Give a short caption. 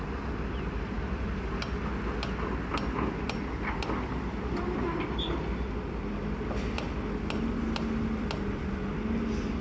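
Diesel engines of dump trucks and an excavator running steadily with a low drone.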